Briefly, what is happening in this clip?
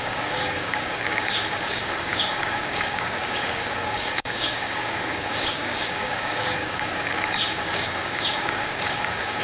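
Grasshopper chirping.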